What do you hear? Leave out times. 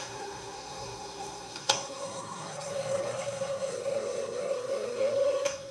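Flex-arm tapping machine running a 5/8-11 spiral-flute tap into steel, a steady motor whine with a few sharp clicks.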